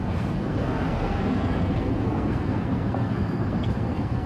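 Steady low rumbling background noise with no distinct calls or events, only a faint click or two.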